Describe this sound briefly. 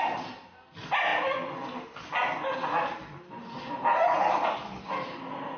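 A French bulldog and a miniature schnauzer growling and barking while tugging a slipper between them.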